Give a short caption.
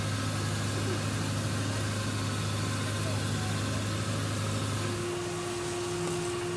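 An engine idling steadily.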